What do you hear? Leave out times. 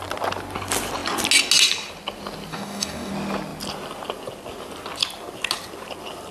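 A person eating chicken noodles (mie ayam).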